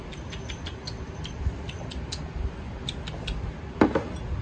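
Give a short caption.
Light clicks and taps of ceramic dishes being handled on a wooden table.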